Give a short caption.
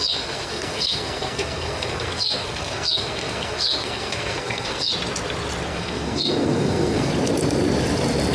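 G-scale model train, a 20-ton diesel locomotive pulling ore hopper cars, rolling along garden railway track.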